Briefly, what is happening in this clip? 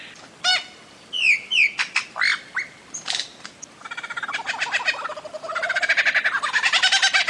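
Bird-of-paradise calls from a lure recording: repeated downward-sweeping whistled notes.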